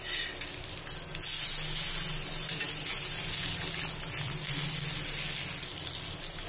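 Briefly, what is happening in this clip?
Egg-and-onion omelettes frying in oil on a cast-iron dosa tawa.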